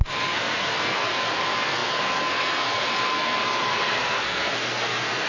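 CB radio receiver static: a click, then a steady hiss from the radio's speaker between transmissions, with a faint steady whistle that stops about a second before the hiss does.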